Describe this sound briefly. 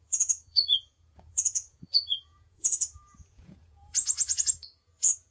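Crimson sunbird calling.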